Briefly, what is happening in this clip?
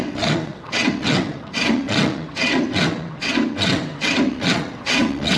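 Truck foot pedal being pumped fast and steadily.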